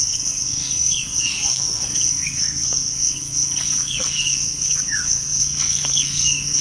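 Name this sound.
insects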